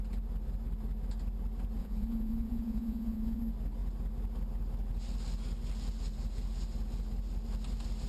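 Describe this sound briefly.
Rover V8 engine of a Land Rover-based Tomcat off-roader driving over rough ground.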